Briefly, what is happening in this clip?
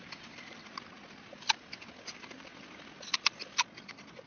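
Gala apple being bitten and chewed close to the microphone.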